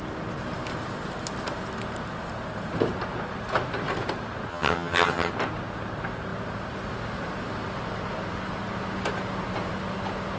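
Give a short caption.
Tigercat knuckleboom loader's diesel engine running steadily while its grapple handles tree-length pine stems, with wood knocking and cracking.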